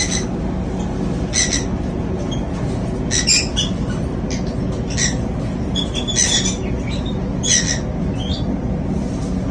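Cockatiels in a nest box giving short, harsh calls about once a second, at irregular intervals, over a steady low hum.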